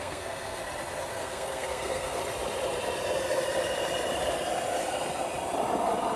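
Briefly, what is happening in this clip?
Radio-controlled HG P802 8x8 truck hauling a lowboy trailer: its motor and drivetrain run steadily and grow louder as it comes near.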